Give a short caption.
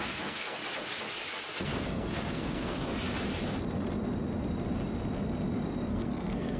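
Steam locomotive sound.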